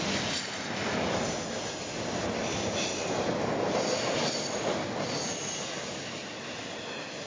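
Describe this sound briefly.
Double-stack intermodal freight train rolling past close by: a steady rumble and rattle of the container well cars, with high wheel squeals coming and going.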